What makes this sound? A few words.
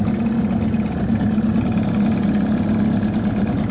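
boat motor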